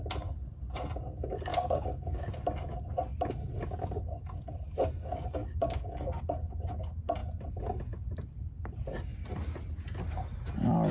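Scattered light clicks and taps from hands adjusting the depth stop on a DeWalt sliding miter saw, over a faint steady hum. A brief louder sound comes near the end.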